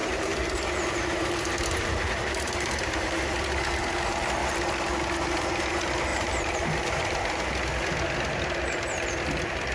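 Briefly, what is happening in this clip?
G-scale model train running on garden track: a steady hum of motor and gears with wheel noise on the rails.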